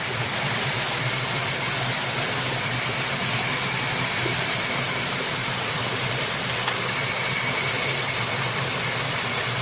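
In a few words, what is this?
stream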